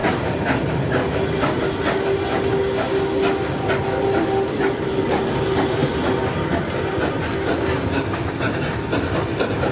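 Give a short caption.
Passenger train running along at speed, heard from on board: a steady wheel-and-rail rumble.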